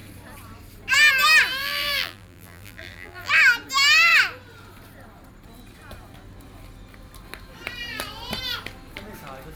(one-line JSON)
{"title": "Shihfen Train Station, Pingxi District, New Taipei City - Firework", "date": "2012-11-13 15:44:00", "latitude": "25.04", "longitude": "121.78", "altitude": "179", "timezone": "Asia/Taipei"}